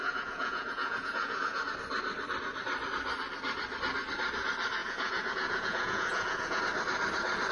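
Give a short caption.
Model railway train passing: a sound-fitted model streamlined A4 steam locomotive chuffing with a steam hiss, along with the rumble of coach wheels on the track.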